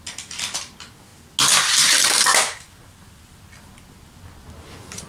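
Die-cast toy cars and a plastic toy car-carrier truck being handled: a few light clicks, then one loud rattling clatter lasting about a second, then a few faint clicks near the end.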